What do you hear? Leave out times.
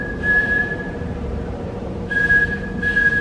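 Improvised vocal sound poetry: a performer whistles one steady high note in four phrases, each broken by two airy puffs of breath; the third phrase is shorter and slightly lower.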